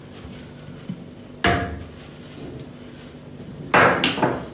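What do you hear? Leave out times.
A few sharp knocks and clatters of a glass and a metal baking tray being handled on a kitchen counter.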